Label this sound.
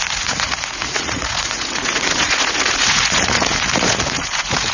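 rain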